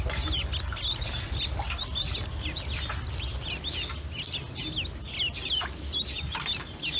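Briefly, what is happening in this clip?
Ducklings peeping, many short high chirps, as they paddle about in a basin of water.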